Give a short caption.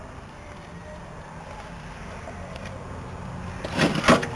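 Steady outdoor background noise with a faint low hum.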